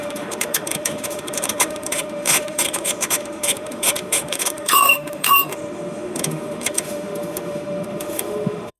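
Irregular metal clicks from a hex key turning a set screw into a chain sprocket's hub, with two louder ringing clinks of metal on metal about four and a half and five and a half seconds in, over a faint steady hum. The sound cuts off abruptly just before the end.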